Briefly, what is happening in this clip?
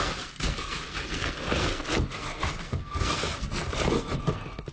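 Plastic bags and food packaging crinkling and rustling, with frequent knocks and clunks of items being shifted, as a gloved hand rummages through a dumpster full of discarded food.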